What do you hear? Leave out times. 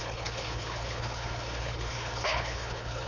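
John Deere 6400 tractor's four-cylinder diesel engine running steadily under load while driving an Alpego rotary harrow through stony soil, growing gradually fainter as it moves away.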